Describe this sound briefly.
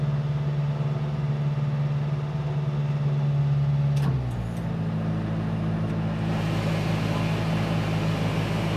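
Subaru Sambar's 660 cc four-cylinder engine idling steadily, cold.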